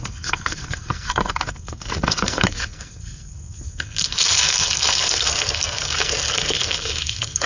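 Water being poured for about three seconds, starting about halfway through and stopping abruptly, after a run of light clicks and knocks from things being handled.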